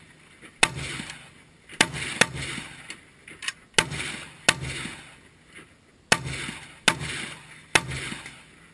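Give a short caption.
Semi-automatic rifle fire from several AR-15-style carbines shooting at once.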